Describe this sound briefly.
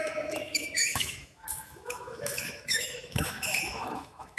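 Badminton doubles rally.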